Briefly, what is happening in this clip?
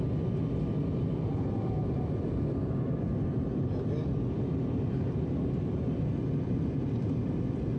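Airliner cabin noise: the steady, loud rumble of jet engines and airflow heard from a window seat, with a faint steady high whine.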